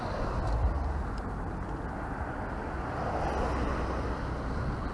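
Road traffic going by: a steady low rumble, with a passing vehicle swelling a little about three seconds in.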